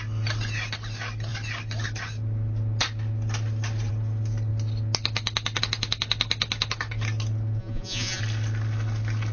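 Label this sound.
frying eggs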